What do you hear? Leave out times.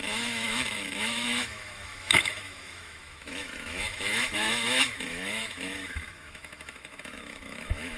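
Dirt bike engine revving up and down again and again as it rides a motocross track.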